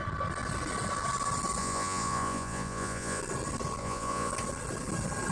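Helicopter turbine and rotor heard from inside the cabin: a steady high whine over a dense low rumble.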